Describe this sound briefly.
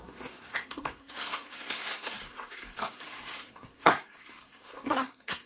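Boiler fittings from the box being handled and set down: metal valves, nuts, pipes and washers clinking and knocking irregularly.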